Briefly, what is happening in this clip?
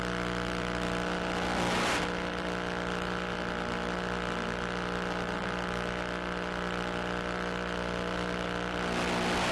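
The motor and propeller of an FPV model plane drone steadily in flight.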